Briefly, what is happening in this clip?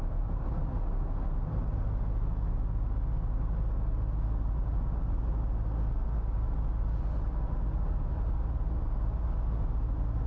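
Steady low road and engine rumble heard inside a Nissan Navara pickup's cabin while cruising on an expressway, with no sudden events.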